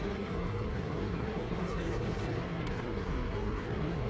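Steady rumbling noise of a ship underway, with a low drone and a hiss over it and faint higher scraping near the start and around the middle.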